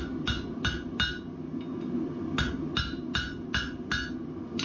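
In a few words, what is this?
hammer and anvil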